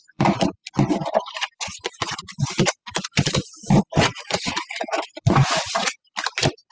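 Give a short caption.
Oracle cards being shuffled, flicked and dealt onto a wooden desk: a rapid, irregular run of snaps, slaps and clicks.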